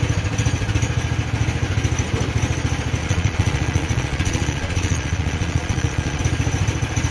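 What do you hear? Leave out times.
Forestwest 26-inch sawmill's 15 hp petrol engine running steadily under load while its bandsaw blade, which is not the sharpest, cuts a 14-inch slab from a poplar log. The engine does not bog down through the cut.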